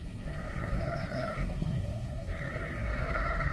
sheeps in cimice valey
sounds of grazing sheeps in the nature reservation in Cimice
May 2011